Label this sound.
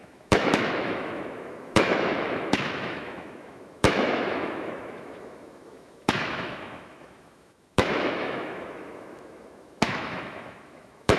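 fireworks cake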